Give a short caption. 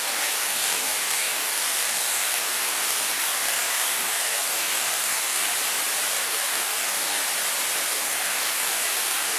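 Waterfall: a steady, unbroken rush of falling water. It is bright and hissy, with little deep rumble.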